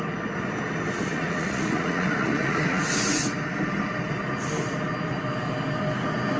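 LEGO train running past on plastic track: a steady whirring and rattling of its motor and wheels, with a few brief hisses.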